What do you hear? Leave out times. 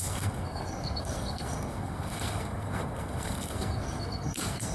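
Dry dead wood cracking sharply several times as a long branch is bent and pulled, with steps and rustling in dry leaf litter. A small bird chirps briefly a few times in the background.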